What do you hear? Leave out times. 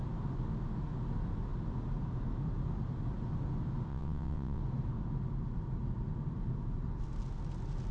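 Steady road and tyre rumble with a low engine hum, heard inside the cabin of a petrol Opel Corsa driving through a road tunnel.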